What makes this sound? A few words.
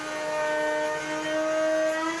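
router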